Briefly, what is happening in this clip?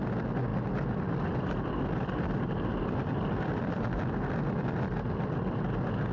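Longboard wheels rolling over pavement: a steady, loud rumble with a grainy texture that does not let up.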